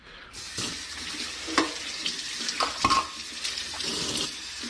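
Kitchen faucet running into a stainless-steel sink, coming on about half a second in, with a few light knocks.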